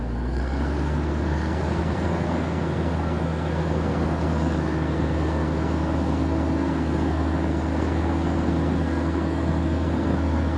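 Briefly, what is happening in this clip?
New Holland W170D wheel loader's diesel engine running as the machine pushes silage over a clamp.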